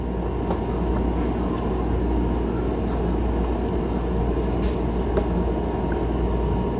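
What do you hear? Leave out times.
Steady low hum of a running household appliance or fan.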